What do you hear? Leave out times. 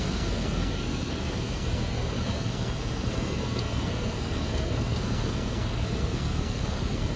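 Single-engine light airplane's piston engine and propeller running steadily, mixed with air noise, heard from inside the cabin during the descent on approach.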